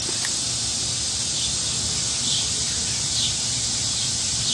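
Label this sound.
insects and bird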